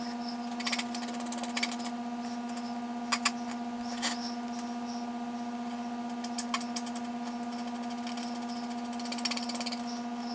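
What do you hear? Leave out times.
Felt-tip burning marker scratching and tapping on a paper stencil over a wooden block, in short scattered strokes, over a steady hum.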